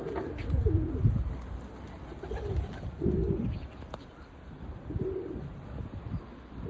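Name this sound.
pigeon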